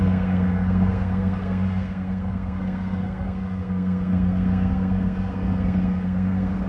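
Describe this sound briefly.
A heavy diesel engine on a Komatsu D58P bulldozer runs steadily under load as the dozer pushes soil, a low, steady hum.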